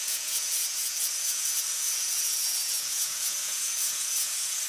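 A 4.5-inch angle grinder with an 80-grit zirconia flap disc grinding a flux-core weld on thin galvanized steel tubing: a steady hiss of abrasive on metal over a thin high motor whine. Near the end the grinder is switched off and winds down.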